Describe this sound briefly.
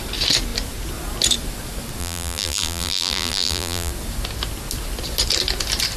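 Scattered light rustles and small clicks of hands handling knitting needles and yarn close to the microphone.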